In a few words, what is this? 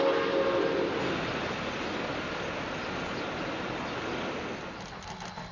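steam train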